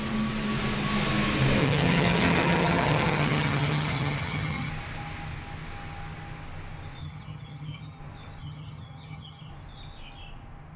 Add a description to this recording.
in the Park, Environmental sounds, Birds singing, Traffic Sound, Aircraft flying through, Tourist, Clammy cloudy, Binaural recordings, Zoom H4n+ Soundman OKM II